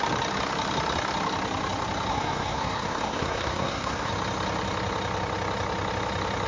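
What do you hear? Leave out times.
Diesel engine of a 1998 Mack CH613 tractor truck idling steadily, with a steady high whine over the engine note.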